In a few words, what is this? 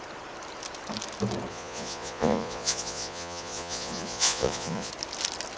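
patter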